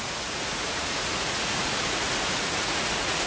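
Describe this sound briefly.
White-noise sweep: white noise swelled up by gain automation on an exponential curve and washed through Eventide Blackhole reverb.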